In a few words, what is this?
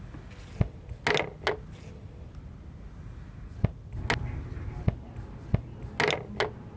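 clicks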